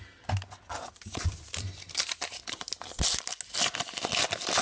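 A baseball card pack's wrapper being crinkled and torn open by hand. The crackling grows louder and busier over the second half, with a single soft knock about three seconds in.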